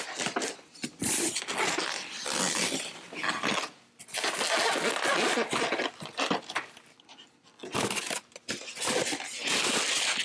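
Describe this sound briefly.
Clear plastic wrap crinkling and rustling as it is handled and pulled at on a boxed electric heater, in three long stretches with short quiet pauses between.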